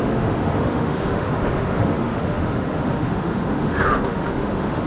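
River rapids rushing, a steady noise of moving water, with a brief sharper sound about four seconds in.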